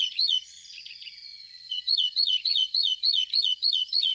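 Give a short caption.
A yellow-bellied tyrant flycatcher calling.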